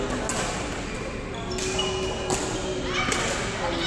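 Badminton racket hitting a shuttlecock: a sharp crack about half a second in and a second one about two and a half seconds in, in a hall with voices in the background.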